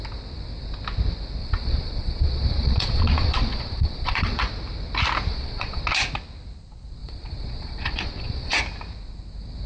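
Denix replica Luger P08 pistol being handled, giving a string of sharp metal clicks and light rattles as its magazine is worked into the grip. The loudest click, about five and a half seconds in, fits the magazine seating home.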